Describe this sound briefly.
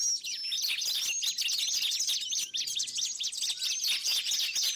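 A dense chorus of many small songbirds chirping and twittering without pause, the calls overlapping thickly, as in a mixed bird-lure recording meant to draw small birds in.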